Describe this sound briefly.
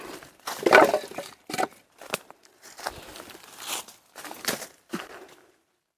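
Footsteps through dry brush and leaf litter.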